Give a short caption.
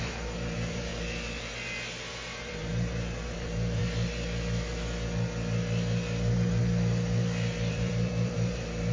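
A Central Machinery 6-inch bench grinder with a buffing wheel is running, and a golf iron's head is pressed against the buff.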